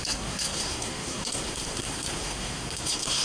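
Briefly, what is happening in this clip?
Small scissors snipping by hand through stamped card, a faint, irregular run of short snips with brief pauses between cuts.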